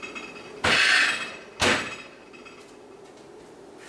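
Kitchen handling sounds as the hot corn is moved from the microwave to the table: a short clatter about a second in, then a single sharp knock about a second later.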